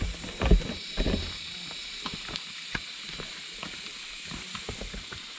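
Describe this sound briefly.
Irregular thumps and rustles of someone walking along a hill trail, over a faint steady high hiss.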